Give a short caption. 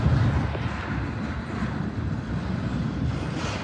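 Double-stack intermodal freight train's well cars rolling past.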